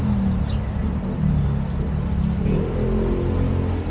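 A motor vehicle engine running with a steady low rumble whose pitch wavers slightly, and a faint click a little under a second in.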